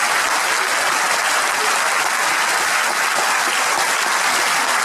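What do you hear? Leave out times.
Large crowd of about 2,500 people giving a standing ovation: steady, dense applause from many hands clapping at once, echoing in a big sports hall.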